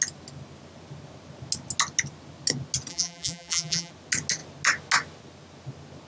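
Computer keyboard keys being typed: one keystroke, then a quick run of about a dozen sharp key clicks as a password is entered.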